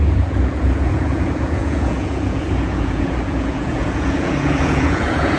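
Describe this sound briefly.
Steady outdoor rushing noise of wind and road traffic. It slowly grows louder and hissier over the span.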